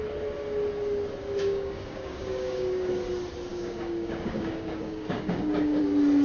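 Mitsubishi GTO-VVVF inverter and traction motors of a Toei 5300 series train, heard from inside the car, whining in a steadily falling pitch as the train slows under braking. A few knocks come from the wheels passing over rail joints.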